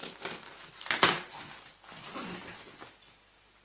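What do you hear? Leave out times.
Karambit knife slitting security tape and corrugated cardboard along a box's edge, with scraping and rustling of the cardboard.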